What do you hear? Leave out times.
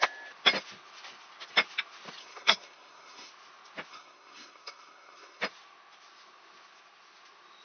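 A chef's knife dicing bell peppers on a wooden cutting board.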